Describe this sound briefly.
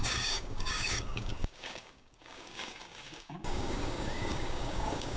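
Kitchen work by hand: utensils clinking and scraping against a bowl as ingredients are stirred and mixed, in many short strokes.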